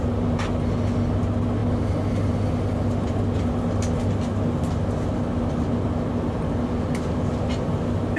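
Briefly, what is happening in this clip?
Cabin noise of an electric passenger train under way, heard from inside the carriage: a steady low hum with scattered sharp clicks.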